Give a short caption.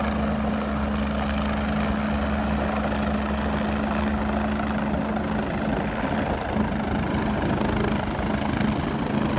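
Police rescue helicopter flying low and slow overhead with people slung on a long line beneath it: steady rotor and turbine noise.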